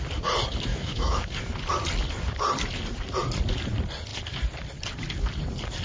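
A man panting hard while running up a steep mountain slope, a breath about every half second to second, over a constant low rumble on the phone microphone.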